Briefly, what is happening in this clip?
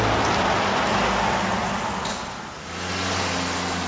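Car passing on an asphalt road: tyre noise and a low engine hum swell up and fade.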